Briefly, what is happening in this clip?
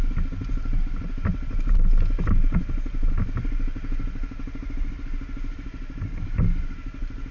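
Honda CRF250L's single-cylinder four-stroke engine running steadily at low trail speed. A few sharp knocks come through as the bike goes over rough ground.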